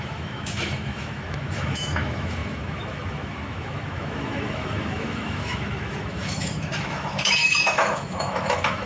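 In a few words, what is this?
metal parts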